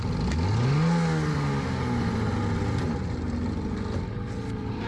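Small outboard motor on an 8-ft jon boat revving up as the boat gets under way. Its pitch climbs for about half a second, then settles and eases slightly lower as the boat runs at speed over a steady rushing noise.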